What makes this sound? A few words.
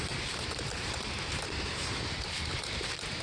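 footsteps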